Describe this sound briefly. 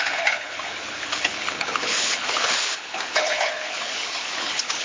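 Automated faucet assembly machine running.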